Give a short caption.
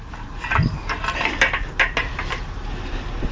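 Steel bed frame clanking and rattling as its pieces are lifted and carried, in several bouts of metal clatter with short pauses between.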